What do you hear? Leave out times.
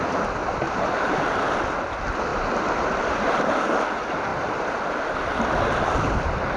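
Strong gusty wind buffeting the microphone, with water washing against the reservoir shore.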